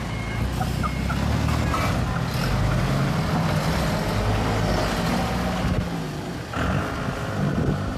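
Vehicle engines running with a steady low drone, and a single sharp clack about five and a half seconds in.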